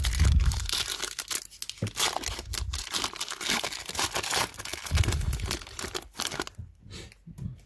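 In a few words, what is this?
foil wrapper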